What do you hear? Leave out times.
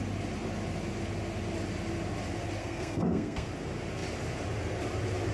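Steady drone of a cold room's evaporator unit cooler fan running, with a low hum.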